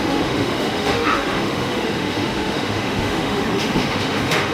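Steady mechanical rumble of commercial kitchen machinery and ventilation, with a few light knocks and brushing sounds as dough is floured and rolled with a wooden rolling pin on a steel table.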